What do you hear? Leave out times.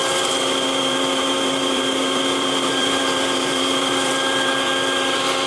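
Wet/dry shop vacuum run as a blower, its motor whining steadily over a rush of air as it blows dust and leaves out of a refrigerator's condenser coils.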